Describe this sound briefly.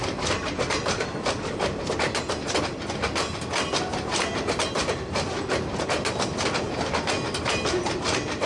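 Diesel-hauled freight train rolling by.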